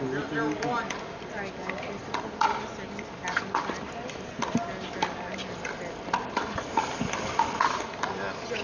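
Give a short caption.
Pickleball paddles hitting the plastic ball back and forth in a rally.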